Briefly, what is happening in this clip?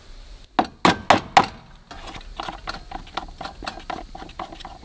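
Plastic dash panel of a compact tractor being pried and pulled off.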